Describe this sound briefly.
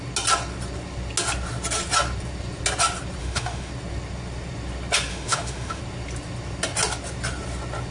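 Metal spoon clinking and scraping against an aluminium cooking pot and a plate while fish in coconut sauce is scooped out. There are a dozen or so short, irregular clinks, some with a brief ring.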